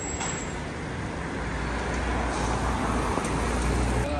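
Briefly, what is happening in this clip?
City street traffic: vehicles passing and engines running.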